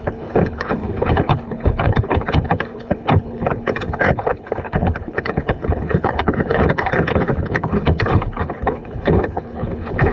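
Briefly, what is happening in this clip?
Underwater sound picked up by a camera sitting in a wire crab trap: dense, irregular crackling and knocking of the water and trap, with a faint low hum that comes and goes.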